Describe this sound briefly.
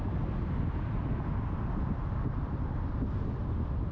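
A car driving in traffic: steady road noise, a low rumble of engine and tyres, with the hiss swelling and fading a little.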